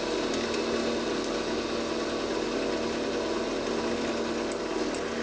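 Drill press motor running with a steady hum as a small bit spinning in its chuck cuts a spacer out of a thin scrap plastic strip.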